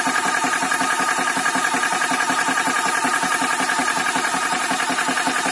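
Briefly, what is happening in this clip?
Small portable PCP air compressor running, pumping air through a fill probe into an air rifle's air tube with a steady pulsing drone.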